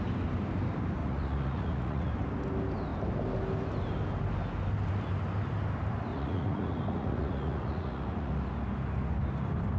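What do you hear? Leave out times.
Steady low rumble of a distant NJ Transit Arrow III electric multiple-unit train on the track, with small birds giving short falling chirps throughout.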